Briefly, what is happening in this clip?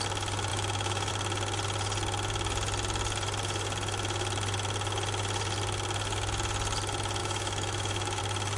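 Steady motor hum with an even hiss and a few fixed whining tones, unchanging throughout, dubbed over a silent Super 8 film.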